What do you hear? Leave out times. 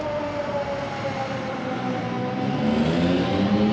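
Air raid siren sounding a long, steady wail whose pitch drifts slowly.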